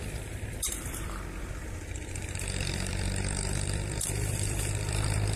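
Steady low hum of a distant engine running, with two sharp clicks, one about half a second in and another about four seconds in.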